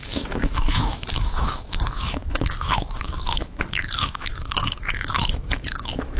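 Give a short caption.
Close-miked crunching and chewing of yugwa, Korean fried glutinous-rice crackers coated in puffed rice.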